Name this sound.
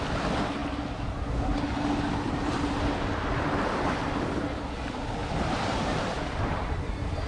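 ocean waves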